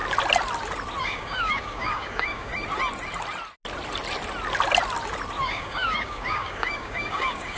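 A flock of birds calling, with many short honking, gliding calls over a faint hiss. It is a short loop: the calls break off about three and a half seconds in and the same run of calls plays again.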